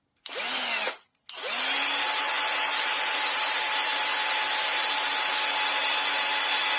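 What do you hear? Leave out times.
Cordless drill spinning up in two short trigger pulls.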